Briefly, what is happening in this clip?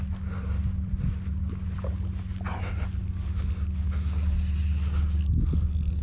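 Spinning reel working under load as line is fought against a hooked wels catfish on ultralight tackle: faint mechanical whirring and scraping over a steady low hum.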